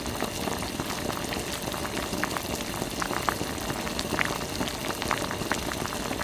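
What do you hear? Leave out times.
Ramyeon noodles in broth at a rolling boil in a stainless steel pot: a steady bubbling with many small pops.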